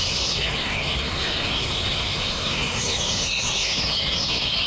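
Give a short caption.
Birds singing: quick runs of short, high notes sweeping downward.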